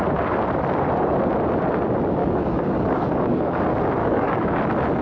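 Wind buffeting the microphone on a ferry's open deck, a steady rushing noise, with a low rumble from the ship underneath.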